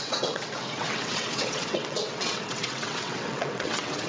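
Restaurant kitchen noise: a steady rushing background with frequent knocks and clatter of utensils.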